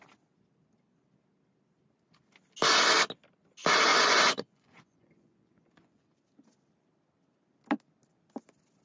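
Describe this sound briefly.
Three short, loud bursts of hissing.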